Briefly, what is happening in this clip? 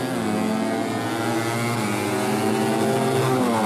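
Several four-stroke 150cc underbone racing motorcycles running hard around the track, their engine notes overlapping and falling and rising in pitch again and again as they brake, shift and accelerate past.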